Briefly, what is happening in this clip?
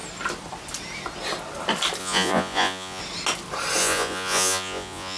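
Chopsticks clicking and scraping against ceramic plates as two people pick up stir-fried noodles, in many short, irregular taps.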